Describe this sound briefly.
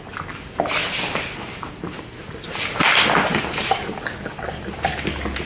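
Mother dog licking her newborn puppy, with wet licking sounds and the rustle of the bedding sheets under them. The sounds come in irregular short bursts.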